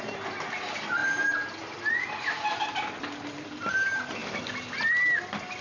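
Friarbird calling: a run of short, loud whistled phrases, each bending up and down in pitch, about one a second.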